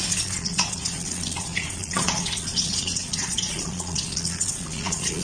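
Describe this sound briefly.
Hot oil sizzling and crackling steadily as egg-and-moringa patties fry in a stainless steel pan.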